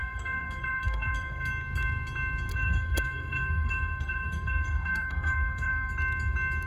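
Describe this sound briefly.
A vehicle passes and fades.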